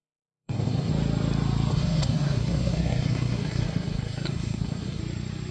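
Low, steady hum of a motor vehicle engine running, easing off over the last second or two, with a few faint sharp clicks. It starts after a brief moment of silence near the start.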